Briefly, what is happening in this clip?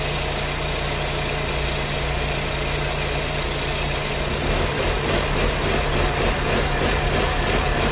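Jeep engine idling with a vacuum hose pulled off.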